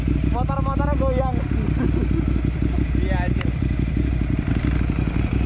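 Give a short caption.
Ducati motorcycle with a Termignoni exhaust idling steadily with a deep, even rumble while stopped.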